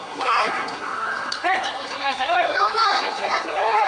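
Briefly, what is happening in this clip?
Men shouting and calling out across the court during a football match, voices overlapping throughout, with a few sharp knocks in between that fit the ball being kicked.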